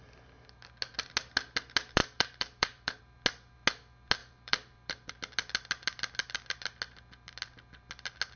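A metal fly-tying hair stacker tapped down over and over, a quick run of sharp clicks several a second with a short pause near the end. The tapping settles a clump of deer hair so its tips line up evenly for a comparadun wing.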